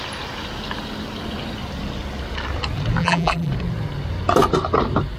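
Cookware being handled at the stove: two short runs of clinks and knocks, about two and a half seconds in and again about four seconds in, over a steady low hum.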